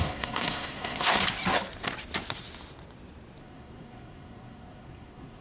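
Cardboard box being handled: scraping and rustling of cardboard with a few sharper knocks, the loudest about a second in, stopping about two and a half seconds in.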